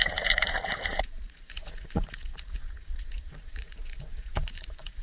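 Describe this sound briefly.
Water heard through a camera held below the surface: muffled sloshing and gurgling with scattered sharp clicks and knocks.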